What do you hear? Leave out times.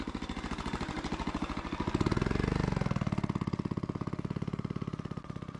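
A motor vehicle passing close by.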